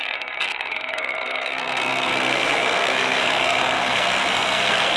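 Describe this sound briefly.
Calmato RC trainer plane's motor running, picked up close by a camera mounted on the plane.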